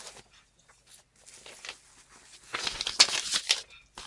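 Plastic bubble-wrap packaging crinkling and rustling as it is handled, with light scattered rustles and a louder, denser stretch of about a second near the end.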